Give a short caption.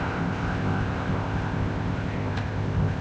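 Steady low rumble of city traffic and urban background noise, with no single event standing out.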